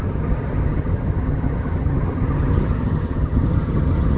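Hyundai car driving at road speed, heard from inside the cabin: a steady low rumble of tyres, engine and wind.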